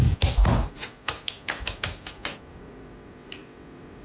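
Meat mallet pounding raw chicken breast through paper on a wooden cutting board: about a dozen blows, the first few heavy and dull, then quicker, lighter, sharper taps that stop after about two and a half seconds.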